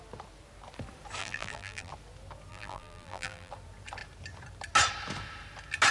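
Fencing swords clashing: light clinks and scrapes of the blades at first, then a sharp clash about five seconds in and a quick run of blade strikes, about three a second, near the end.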